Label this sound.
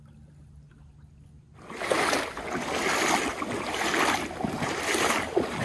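wading water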